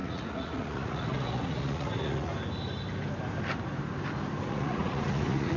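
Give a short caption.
Street traffic: a vehicle engine running steadily, with a horn tooting, under people talking in a crowd.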